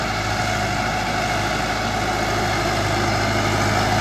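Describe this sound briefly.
Massey Ferguson 385's four-cylinder diesel engine running steadily under load while the tractor pulls a tine cultivator through the soil. The sound grows fainter as the tractor moves away and louder again as it comes back close.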